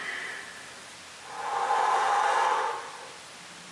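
A man breathing audibly while holding a standing plank: a faint breath near the start, then a longer exhale about one and a half seconds in that lasts about a second and a half.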